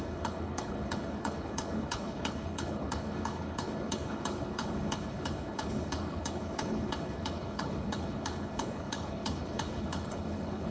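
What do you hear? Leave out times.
Jewelry pulse laser welder firing on stainless steel.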